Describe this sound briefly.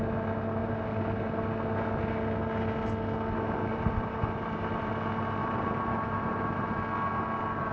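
Colchester CNC lathe powered up and running, giving a steady machine hum of several held tones.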